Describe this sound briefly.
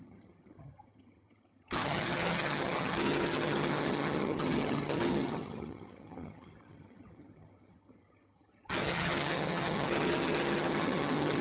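Fireworks display: aerial shells bursting in loud volleys of several bangs each.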